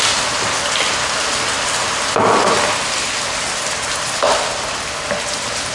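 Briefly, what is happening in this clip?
Chicken pieces sizzling in bacon grease in an electric skillet, a steady hiss, while a utensil stirs them and knocks against the pan several times.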